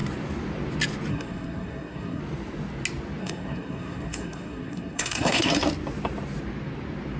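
Small metal parts of an old carpenter's square and a thin pick being handled on a workbench: a few light metallic clicks, then a brief clinking clatter about five seconds in.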